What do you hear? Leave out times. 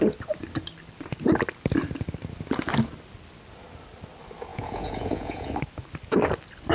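A person drinking ramen broth in swallows and gulps, with wet mouth clicks. The sounds come in clusters separated by short pauses, and a few sharp clicks stand out above the rest.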